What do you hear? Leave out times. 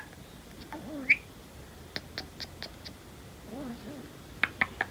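Pet parrot making its odd clicking noises.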